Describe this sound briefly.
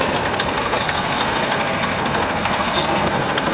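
Ride-on live steam miniature locomotive running along its track: a steady, dense rush of steam hiss and rapid mechanical clatter.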